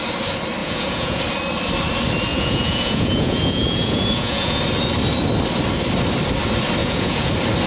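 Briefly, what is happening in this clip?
Hawker 900XP business jet's Honeywell TFE731 turbofan engines. First a whine that falls in pitch and fades as the jet taxis. After an abrupt cut comes a steady rushing noise.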